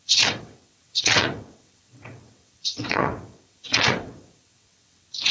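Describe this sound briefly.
Bible pages being turned to find a passage.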